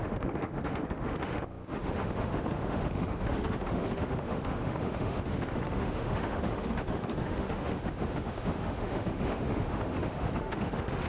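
Indian Railways express passenger train running at speed: a steady rumble and rush of the moving coaches, with wind buffeting the microphone. The noise drops out briefly about one and a half seconds in.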